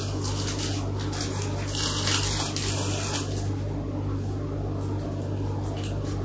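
Steady low hum, with short soft rustling noises at the very start and again about one and a half to two and a half seconds in.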